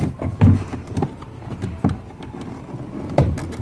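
Plastic wiring-harness clips and connectors on a car door panel being worked loose by hand: faint rustling and a few small clicks, with one sharp click about three and a half seconds in.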